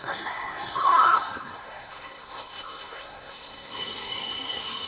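A bird gives one short warbling call about a second in, over faint wild ambience; from about four seconds in, insects sing in steady high-pitched tones.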